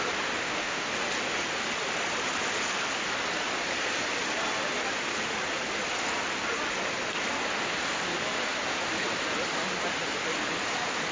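Floodwater rushing steadily across a submerged road, a strong current running over it.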